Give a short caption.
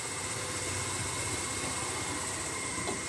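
Small hire motorboat's motor running steadily as the boat cruises, a low hum with a steady high whine over it.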